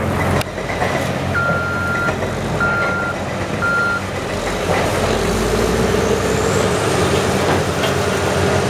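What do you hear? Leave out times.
Diesel engines of Caterpillar excavators and a wheel loader running steadily under load.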